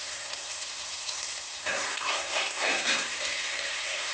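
Breaded chicken nuggets sizzling in shallow oil in a frying pan: a steady hiss with a few small pops. It cuts off suddenly near the end.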